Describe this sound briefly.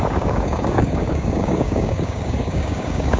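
Steady, loud wind rush buffeting the microphone, like that picked up on a moving motorcycle.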